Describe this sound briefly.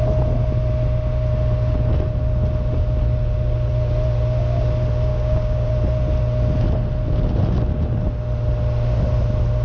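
A 1972 Porsche 914-6's air-cooled 2.7-litre twin-plug flat-six cruising at a steady pace.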